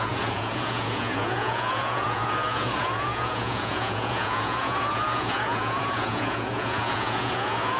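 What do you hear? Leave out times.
Vacuum cleaner running steadily with its upholstery nozzle worked over fabric sofa cushions. The suction gives short whistles that rise in pitch again and again.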